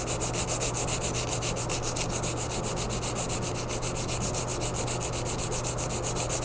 Sound effects > Human sounds and actions
Someone filing it's fingernails.